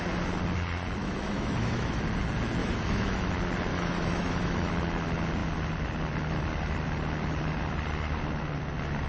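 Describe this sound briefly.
Onboard sound of a radio-controlled T-28 Trojan model plane's motor and propeller.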